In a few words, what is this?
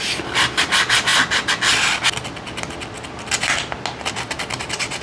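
sandpaper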